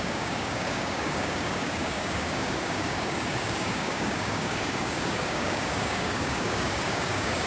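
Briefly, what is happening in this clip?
Waterfall and a stream cascading over small weirs.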